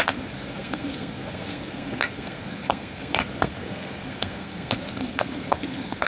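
A rainbow silicone pop-it fidget toy's bubbles being pressed in, giving about a dozen sharp little pops at irregular spacing, some in quick pairs.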